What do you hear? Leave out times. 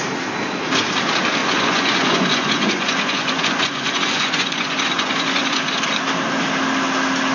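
Sawmill log-handling machinery running: a steady mechanical din with a low hum, clatter and a few sharp knocks.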